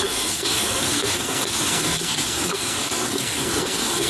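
Rice noodles sizzling in a hot wok as they are stir-fried and tossed with chopsticks: a steady frying hiss with about half a dozen sharp clicks of the chopsticks knocking against the wok.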